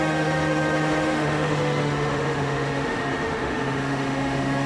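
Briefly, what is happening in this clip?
Motorbike engine running under way, heard from the rider's seat over a steady rush of wind and road noise.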